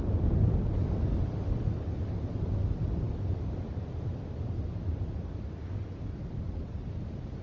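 Wind buffeting the outdoor camera microphone: a loud, deep rumble that surges in gusts, strongest in the first few seconds and easing a little later.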